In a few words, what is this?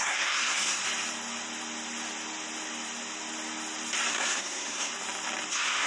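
gas torch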